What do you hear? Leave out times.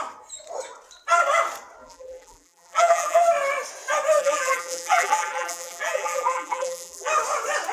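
Dogs barking and yelping in quick runs of calls.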